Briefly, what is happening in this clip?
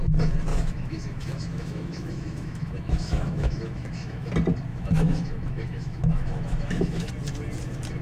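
A few scattered light clicks and knocks over a steady low hum.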